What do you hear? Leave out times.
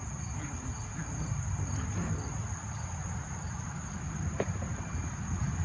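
Insects chirring steadily: a high, unbroken drone with a fast even pulse.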